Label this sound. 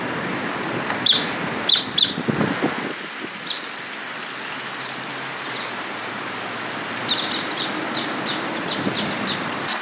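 bird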